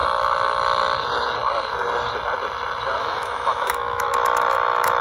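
Small CF210SP kit AM/FM pocket radio playing a station through its little speaker, the sound thin and mostly midrange, as its tuning dial is turned. A run of sharp clicks and crackles comes in over the second half.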